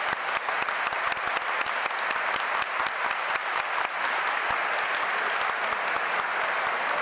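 Large stadium crowd applauding, with many sharp hand claps close by. Right at the end the clapping eases and a referee's whistle starts, a steady high tone.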